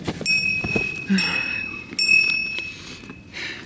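A high, steady whistled tone, sounded three times in the first three seconds, each time holding one pitch without bending, with brief soft rustling between.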